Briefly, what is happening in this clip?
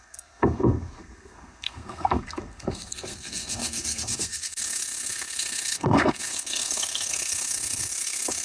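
Wire brush scrubbing a rusty hammer head in a basin of water, scouring off rust loosened by electrolysis: a steady scrubbing rasp with a few sharp knocks.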